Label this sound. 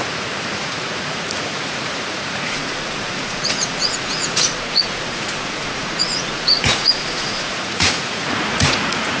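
chopping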